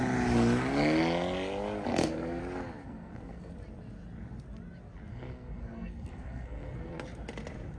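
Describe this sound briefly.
Hyundai Elantra N's turbocharged four-cylinder engine revving hard as the car launches away.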